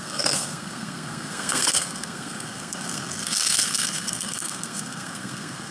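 Three short dry rustling, crinkling sounds close to the microphone, about half a second in, about two seconds in and, loudest, about three and a half seconds in, followed by a few faint crackles.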